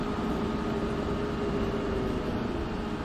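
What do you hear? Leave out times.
Diesel engine of a compact construction machine running steadily.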